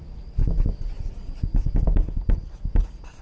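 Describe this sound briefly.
Dry-erase marker writing on a whiteboard: a run of short taps and scratchy strokes of the felt tip.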